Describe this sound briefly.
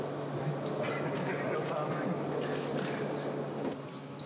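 Indistinct chatter of people in a hall, with scattered sharp clicks of camera shutters as photographers shoot.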